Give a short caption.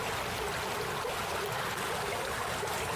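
Small brook in flood, silt-laden water running steadily and shallowly over sand and gravel banks.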